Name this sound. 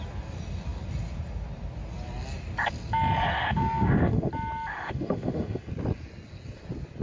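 horn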